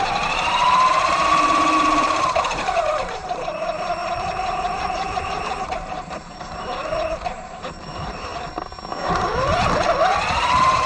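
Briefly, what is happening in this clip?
Electric RC truck motor and drivetrain whining, the pitch gliding up and down as the throttle changes.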